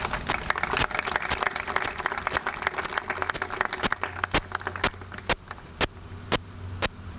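Audience applause: dense clapping that thins out about four and a half seconds in, leaving sharp, evenly spaced clicks about twice a second.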